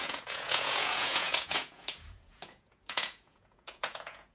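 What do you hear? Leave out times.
Plastic dominoes toppling in a chain reaction.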